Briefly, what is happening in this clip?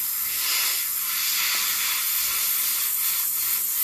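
Airbrush (Fengda FA-180X, 0.3 mm nozzle) spraying thinned acrylic paint in a test pass: a steady hiss of air and paint mist.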